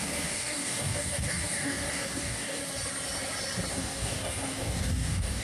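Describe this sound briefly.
NJ Transit bi-level commuter coaches rolling past: a steady rumble and hiss of wheels on rail.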